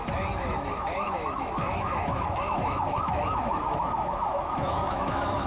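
A siren-like warbling tone, rising and falling about three times a second, that stops about five seconds in.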